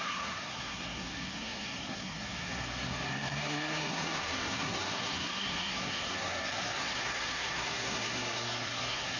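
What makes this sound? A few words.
ambulance siren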